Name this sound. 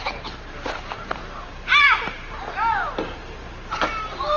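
children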